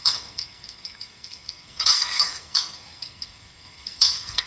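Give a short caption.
Metal spoon clinking and scraping against the inside of a stainless steel pot while stirring melting chocolate. The clinks come in irregular clusters.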